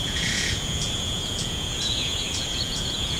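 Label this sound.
insects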